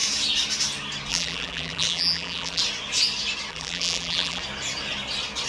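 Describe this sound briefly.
Peach-faced lovebirds chattering: a continuous stream of rapid, shrill chirps and squawks with no pause.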